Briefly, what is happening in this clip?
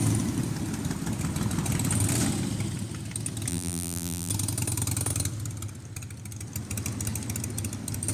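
Motorcycle engines rumbling as the bikes ride past slowly.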